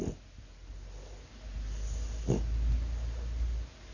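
A French bulldog breathing faintly through its nose, with a couple of short snuffles, one near the start and one about halfway.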